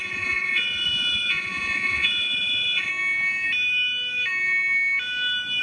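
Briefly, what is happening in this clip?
German two-tone emergency sirens alternating between two pitches: first a fire engine's.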